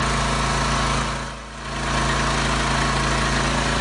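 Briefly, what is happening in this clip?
Small gasoline engine of a log splitter running steadily at constant speed.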